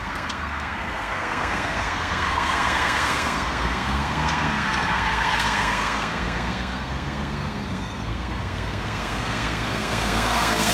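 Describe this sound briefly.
Road traffic on a multi-lane city street: a steady rumble of cars and trucks driving past, swelling as vehicles pass.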